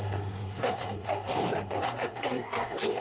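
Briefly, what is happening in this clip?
Tin snips cutting a corrugated zinc roofing sheet.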